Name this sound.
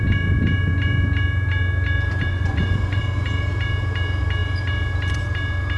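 crossing bell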